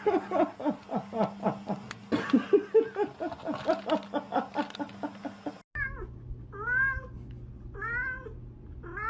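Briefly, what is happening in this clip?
A cat eating from a bowl, making fast, short hummed vocal sounds with its chewing.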